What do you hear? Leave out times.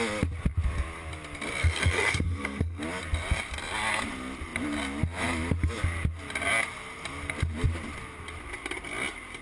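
Dirt bike engine revving up and down as it is ridden along a twisty trail, the pitch rising and falling with the throttle, with many sharp knocks scattered throughout.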